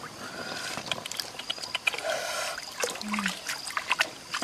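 Eggs being washed by hand in a wicker basket sunk in water: water sloshing and trickling, with many light clicks of eggshells knocking together.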